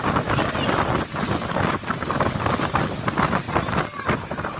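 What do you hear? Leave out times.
Wind buffeting the microphone on the open deck of a moving ferry, gusting unevenly over the rush of water.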